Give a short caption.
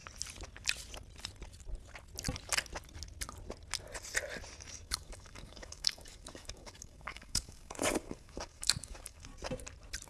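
Close-miked eating by hand: chewing and mouth clicks over mouthfuls of mashed boiled rice with potato and ghee, many short sharp clicks throughout. Fingers scrape the food together across a steel plate between bites.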